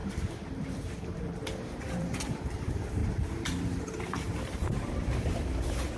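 Handheld camera handling noise while walking: a low rumble with a few scattered sharp clicks.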